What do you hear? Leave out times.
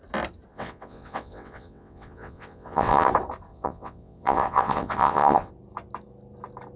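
Loose wooden boards knocking and clattering on a wooden deck as a Belgian Malinois noses under and climbs over the stack, with claws scraping and tapping on the wood.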